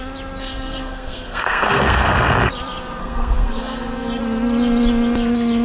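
A bee buzzing in flight: one steady droning hum that grows a little louder about four and a half seconds in. About one and a half seconds in, a loud burst of rushing noise lasts roughly a second over the buzz.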